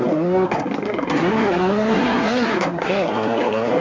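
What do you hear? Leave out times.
Subaru Impreza 555 Group A rally car's turbocharged flat-four revving hard as it passes close and pulls away on gravel, the pitch climbing and dropping several times with throttle lifts and gear changes, with a couple of sharp cracks.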